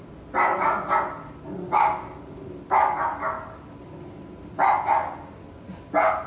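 Recorded puppy barks played from an Amazon Alexa smart speaker in answer to "what sound does a puppy make?": short high barks in five bursts, some in quick pairs, spread over about six seconds.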